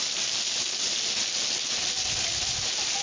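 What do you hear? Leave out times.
Steady rain falling on pavement and tree leaves: an even, dense hiss.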